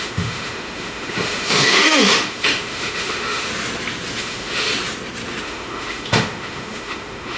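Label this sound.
human exhale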